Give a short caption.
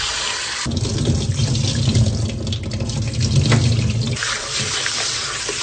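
Tap water pours into a stainless steel tray of raw baby octopus in a sink while hands rub and squeeze the octopus in the water. The running water switches abruptly a few times between a thin, hissing spray and a deeper, fuller gush.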